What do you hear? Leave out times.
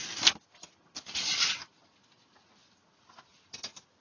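Scissors cutting a shape out of a sheet of paper, with the paper rustling.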